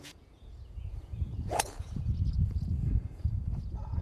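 A golf club striking the ball on a tee shot: one sharp crack about two seconds in, over a low rumble.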